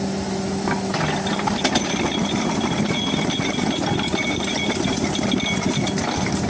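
Large crawler excavator's diesel engine running under load while its single-shank ripper tooth drags and breaks through rock. Steel grinds on stone with rough scraping, cracks and clinks, and a high steady whine sounds through most of it.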